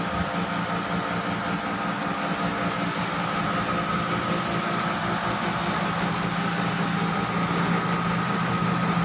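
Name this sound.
machine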